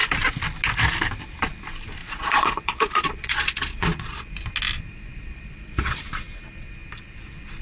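Small cast-metal 28mm miniature figures clinking and clattering against each other as they are tipped out of a clear plastic blister pack into a hand. The clatter comes in two flurries of quick clicks, the louder one about two and a half seconds in, followed by a few scattered clicks.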